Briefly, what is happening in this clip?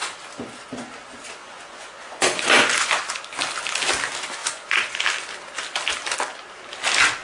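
A taped cardboard shipping box being cut and torn open by hand: irregular scratchy rasps and rustles of cardboard and packing tape.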